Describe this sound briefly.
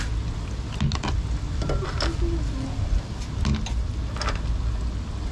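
Boiled periwinkle shells knocking against tongs and each other as they are lifted out of a pot and dropped into a cup.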